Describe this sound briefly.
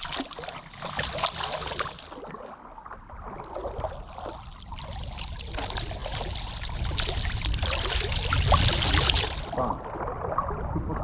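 Kayak paddles dipping and splashing in a river, with water running and dripping off the blades.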